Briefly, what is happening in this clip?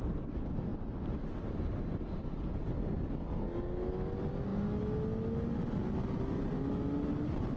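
Suzuki Hayabusa's inline-four engine running at highway speed under heavy wind noise on the microphone.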